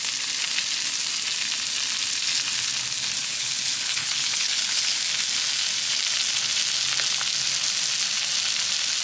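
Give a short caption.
Chicken steak frying on a small black iron griddle plate: a steady sizzle with fine crackling of spitting fat.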